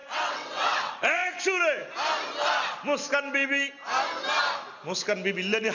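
A man preaching through a public-address system, shouting and drawing out his phrases in long, half-sung calls with short breaks between them.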